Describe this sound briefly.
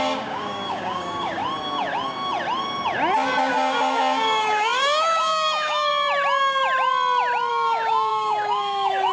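Fire engine sirens on an emergency response.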